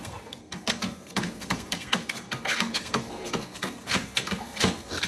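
A dog's paws and claws tapping and scuffing on the moving belt of a walking-pad treadmill, a quick, uneven patter of clicks several times a second as it shuffles to keep its footing.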